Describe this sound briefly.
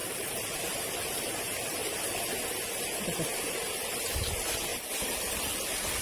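Mountain stream running steadily.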